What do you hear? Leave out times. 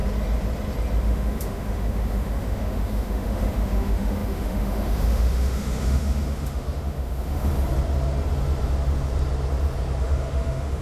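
EMD F-unit diesel locomotives, an F9B and an FP9A, passing with a steady low rumble.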